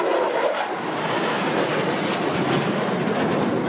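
A Thunderbirds F-16 Fighting Falcon's jet engine, a loud steady roar as the jet flies a demonstration pass overhead.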